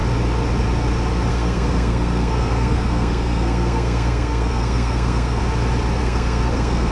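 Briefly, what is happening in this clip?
Piston engine and propeller of a high-wing single-engine light aircraft, running steadily in flight and heard inside the cockpit as a loud, even drone.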